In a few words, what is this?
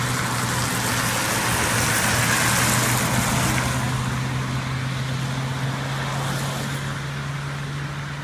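car engine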